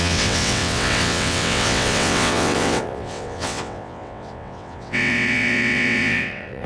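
A hose spraying a jet of water, a loud steady rush lasting about three and a half seconds. Near the end comes a steady buzzing tone for about a second.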